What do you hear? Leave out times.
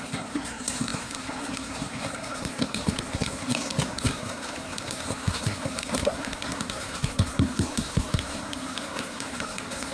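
Steady trickle of water over a low, even hum.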